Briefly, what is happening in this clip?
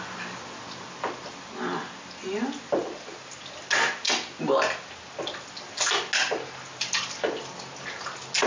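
Wet paper pulp being scraped out of a stainless-steel food-processor bowl with a plastic spatula and dropped into a plastic tub: irregular sharp knocks and scrapes of the spatula against the bowl, with soft wet plops of pulp.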